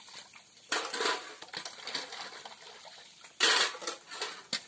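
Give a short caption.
Stainless steel dishes and pots clinking and clattering as they are scrubbed and rinsed by hand in a basin of water.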